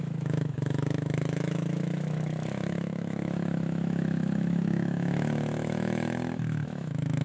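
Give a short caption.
Motorcycle engine running as the bike is ridden, its pitch dipping and climbing again several times with the throttle.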